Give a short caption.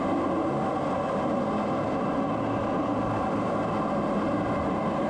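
Steady cockpit noise of a CT-114 Tutor jet in level flight: its turbojet engine running at a constant pitch, with airflow over the canopy and several steady whining tones, heard from inside the cockpit.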